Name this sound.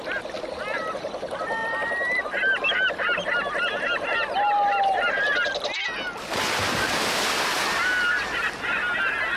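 river rapids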